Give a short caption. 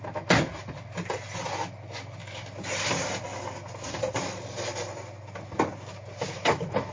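Handling noise: a plastic bag crinkling and items being shifted around inside a cardboard box, with scattered knocks and short rustles over a steady low hum.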